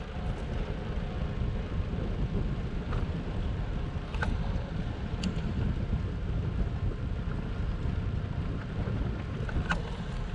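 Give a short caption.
Wind buffeting the microphone of a camera riding on a moving bicycle: a steady low rumble, with a few short clicks.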